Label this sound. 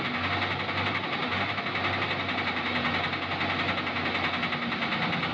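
truck engine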